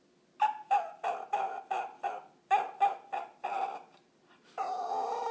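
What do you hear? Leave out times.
Small dog whining.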